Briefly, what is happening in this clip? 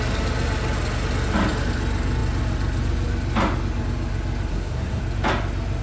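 1986 Porsche 911's air-cooled 3.2-litre flat-six, freshly rebuilt, idling steadily.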